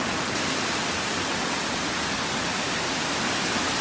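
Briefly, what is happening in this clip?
Small waterfall falling down a rock face into a rocky stream.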